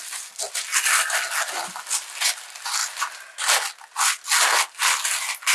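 Tissue paper rustling and crinkling as hands fold it and smooth it down around a parcel, in a run of short swishes that grow louder in the second half.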